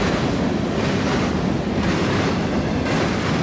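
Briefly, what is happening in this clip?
Covered hopper cars of a CSX freight train rolling past close by: a loud, steady rumble of steel wheels on rail, with a regular clacking beat as the wheel sets go by.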